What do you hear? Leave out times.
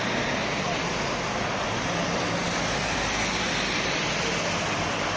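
Several cars driving past one after another in a slow line.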